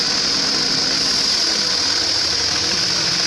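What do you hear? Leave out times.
Band sawmill running, its blade cutting lengthwise through a trembesi (rain tree) log: a loud, steady high-pitched whine over the machine's hum.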